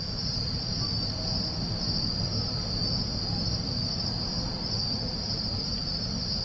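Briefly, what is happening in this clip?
Steady, high-pitched insect chorus that keeps up without a break, over a low, even rumble.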